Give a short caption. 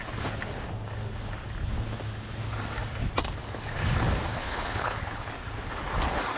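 Wind rumbling on the action camera's microphone, with rustling from a gloved hand and ski pole handled close to the camera and two sharp clicks.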